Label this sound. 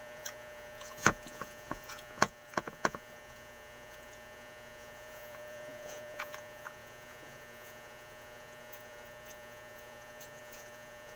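eating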